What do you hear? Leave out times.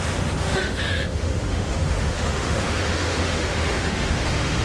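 Steady rushing noise with a low rumble beneath it and a faint held tone.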